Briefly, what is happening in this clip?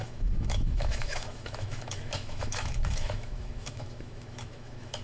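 Clear plastic pockets of a ring-binder cash wallet being flipped and handled, with bills inside: a string of irregular crisp clicks and crinkles.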